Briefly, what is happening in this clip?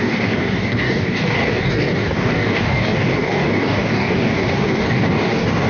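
Train running on the rails.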